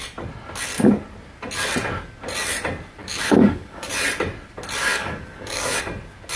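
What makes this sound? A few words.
ratcheting wrench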